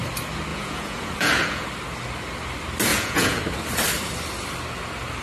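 Small metal parts being handled on a steel workbench: four sharp knocks and clicks, the loudest about a second in, over a steady low hum.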